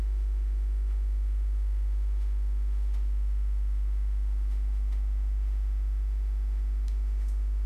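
A steady low hum, with a few faint clicks scattered through it.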